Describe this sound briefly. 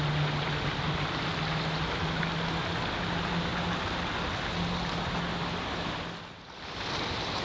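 Steady rush of running water from a garden stream or waterfall.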